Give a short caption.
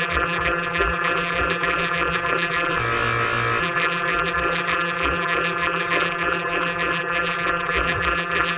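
Electric 4 CFM vacuum pump running with a steady hum, pulling vacuum through a test probe on a 4L80E valve body's actuator feed limit valve bore. The gauge holds about 20 inches, up from 15, showing the oversized valve has cured the worn bore's leak.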